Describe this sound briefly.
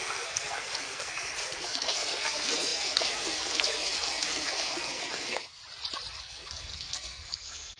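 Shallow river water rushing steadily past the traps, a continuous rush of flowing water, broken by a couple of abrupt cuts.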